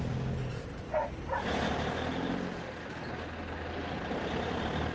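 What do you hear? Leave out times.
Heavy truck's diesel engine working hard under load as it tries to pull the bogged trailers free.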